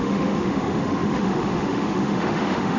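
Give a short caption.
JCB 3DX Super backhoe loader's diesel engine running steadily under load while the backhoe bucket digs into a pile of crushed stone, with the stones scraping and clattering at times.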